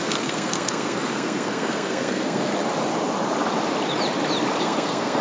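Steady rushing noise of river water and wind, with a bird chirping several times in short high falling notes about three and a half seconds in.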